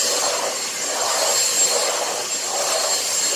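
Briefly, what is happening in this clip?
Cordless stick vacuum cleaner running with a steady high whine.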